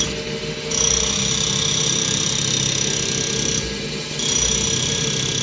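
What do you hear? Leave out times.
After a moment of near silence, power equipment runs steadily.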